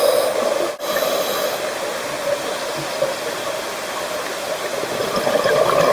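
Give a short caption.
Underwater sound picked up by a diver's camera in its housing.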